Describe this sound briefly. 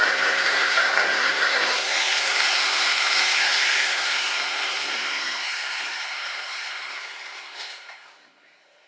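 Jigsaw cutting through cured fibreglass and resin, trimming the edge of a layup.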